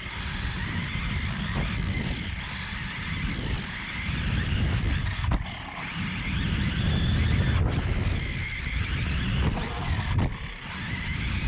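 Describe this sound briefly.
Onboard sound of a 1/10-scale electric 4WD RC buggy racing: the electric motor whines, its pitch gliding up and down again and again with the throttle, over a low rumble and rattle from the chassis and tyres on the dirt that drops out briefly a few times.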